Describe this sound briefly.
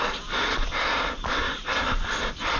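A runner's heavy, fast panting breaths, repeating in a quick steady rhythm, from exertion on the trail.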